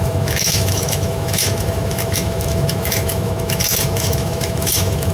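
Balisong (butterfly knife) being flipped by hand: a handful of sharp metallic clicks and clacks at uneven intervals as the swinging handles strike each other and the blade.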